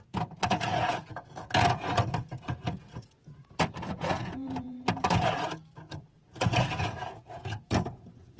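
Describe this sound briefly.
Tech Deck fingerboard being ridden by hand on a plastic ramp: its small wheels roll and scrape, with an irregular string of sharp clacks as the board hits the ramp and table.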